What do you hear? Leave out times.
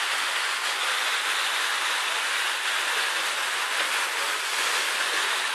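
Steady rush of running water from water slides pouring into a pool, even and unbroken.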